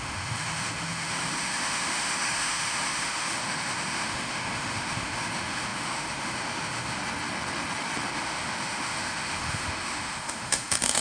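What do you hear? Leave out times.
TNT Fireworks 'Unglued' fountain firework: the fuse spits faintly.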